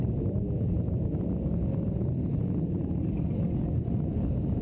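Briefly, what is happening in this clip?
A pack of motorcycles running together at low speed, a dense, steady engine rumble whose pitch wavers up and down as riders work the throttle, heard from a camera riding on one of the bikes.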